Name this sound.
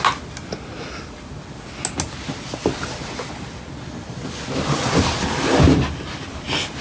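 clicks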